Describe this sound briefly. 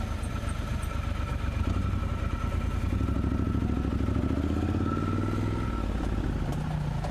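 Triumph Scrambler 1200 XE's 1200 cc parallel-twin engine running as the motorcycle is ridden on a rough track, its revs rising and falling with the throttle.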